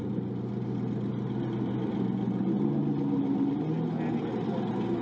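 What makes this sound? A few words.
car engine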